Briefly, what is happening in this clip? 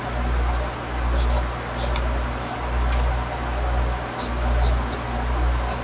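Pencil scratching on sketchbook paper in short, light strokes.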